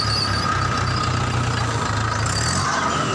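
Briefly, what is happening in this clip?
Steady engine-like running sound, like a tractor engine: a low pulsing chug under a thin steady whine.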